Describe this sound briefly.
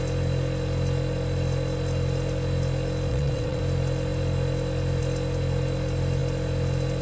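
Steady low electric hum with a slight even pulse and a faint high-pitched whine above it, unchanging throughout.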